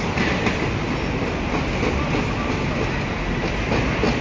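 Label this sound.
tram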